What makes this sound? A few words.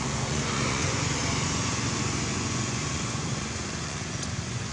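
road traffic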